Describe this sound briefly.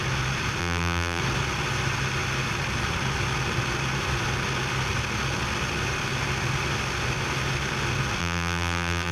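Small fixed-gear aircraft's engine and propeller droning steadily on the landing approach. It is heard through a camera mounted outside under the wing, with air rushing over it.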